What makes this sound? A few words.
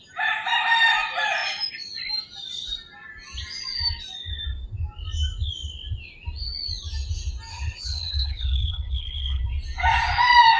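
rooster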